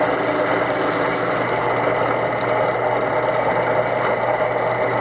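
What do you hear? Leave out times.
Harbor Freight drill press running with a 1.5-inch hole saw cutting through the insert plate: a steady motor hum under the rasp of the saw teeth.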